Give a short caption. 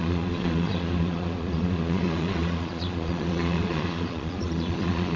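Freight cars of a CN manifest train rolling past.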